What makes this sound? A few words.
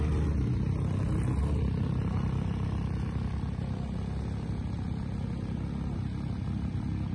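motorcycle engine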